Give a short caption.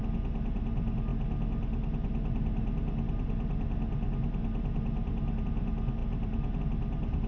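Isuzu 2DG-LV290N3 city bus's four-cylinder diesel engine, heard from inside the cabin.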